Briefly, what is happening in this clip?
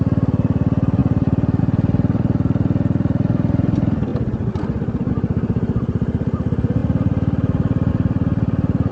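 Motorcycle running along a road at riding speed.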